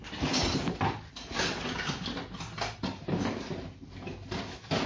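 Someone rummaging through a box of parts: irregular rustling and handling noise with a few sharp knocks, notably about a second in and near the end.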